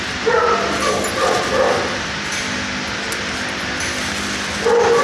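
A dog giving short pitched barks in two bouts, a run of several about half a second in and another near the end.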